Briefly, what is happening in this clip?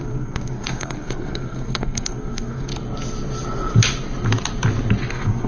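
Light plastic clicks and taps as the Numark Orbit's white plastic keypad frame is handled and fitted over the controller's circuit board.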